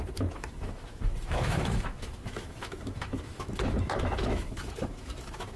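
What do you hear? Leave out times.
Plastic motor shroud of a Craftsman air compressor being handled and worked loose by hand: scattered knocks and clicks.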